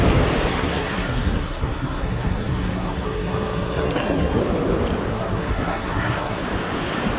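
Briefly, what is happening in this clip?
Surf washing up and draining back over wet sand, with wind buffeting the microphone.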